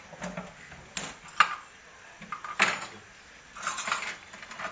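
Scattered clicks and knocks from someone rummaging through kitchen items at an open refrigerator, with a short rustle a little before the end.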